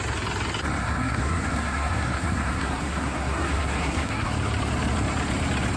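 Ford Model A's four-cylinder flathead engine idling steadily.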